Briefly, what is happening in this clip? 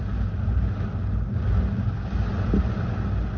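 Gusty hurricane squall wind buffeting the microphone as a heavy, constantly fluctuating low rumble, over a hiss of wind-driven rain, with many short faint taps throughout.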